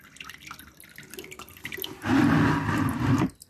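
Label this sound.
dripping water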